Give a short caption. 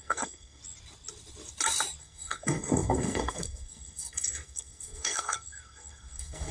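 Metal canning lids clinking and tapping as they are taken from a stainless steel bowl and set on glass mason jars: scattered light clinks with quiet gaps.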